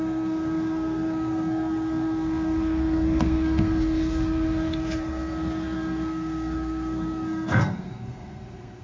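A Techno 4x8 CNC router's axis drive gives a steady whine as it lowers the tool slowly during an automatic tool touch-off. The whine stops about seven seconds in with a brief knock as the motion ends, marking the end of the touch-off probe.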